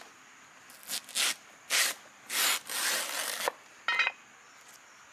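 Large fresh banana leaves rustling and rubbing as they are handled and spread out: a few short swishes, then a longer one lasting about a second. A brief squeak follows about four seconds in.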